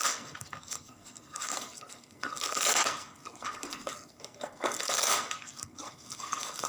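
Clear plastic wrapping crinkling and tearing in about four short bursts, the loudest about three seconds in, as a new Wi-Fi router is unwrapped from its bag.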